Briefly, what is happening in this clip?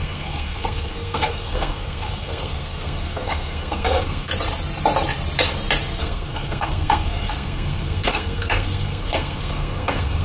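A steel spoon stirring chopped onions frying in oil in a pressure cooker, scraping and clicking irregularly against the pot.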